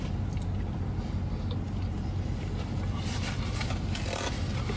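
Steady low hum inside a parked car. From about three seconds in, cardboard food box and wrapper are handled, crinkling and scraping, with one louder crackle about a second before the end.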